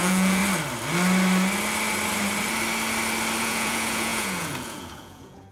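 Countertop blender running at full speed, pureeing pennywort leaves and water into juice. The motor starts abruptly, its pitch dips once about a second in and recovers, then holds steady before winding down and stopping near the end.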